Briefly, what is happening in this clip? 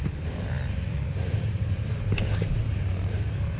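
Motocross bike engine running under the rider on board.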